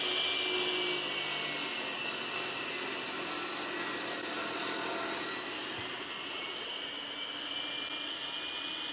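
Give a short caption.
iQ dry-cut masonry saw with built-in dust vacuum running at full speed with a high, steady whine while its blade cuts through a concrete block.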